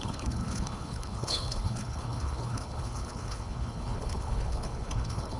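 Small solar-powered fountain pump's jet falling back into a bucket of water: a light patter of droplets over a steady low rumble.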